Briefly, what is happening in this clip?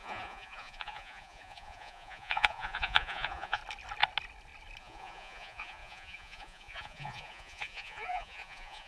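Water sloshing and gurgling around a snorkeler's camera, over a steady hum, with several short clusters of splashing.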